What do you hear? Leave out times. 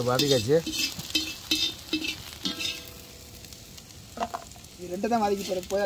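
Sliced shallots and dried red chillies sizzling as they fry in oil in a large wok. A perforated metal ladle stirs and scrapes them against the pan, with many sharp scrapes and clicks. A wavering pitched sound comes and goes underneath.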